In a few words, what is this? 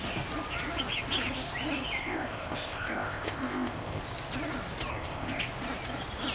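birds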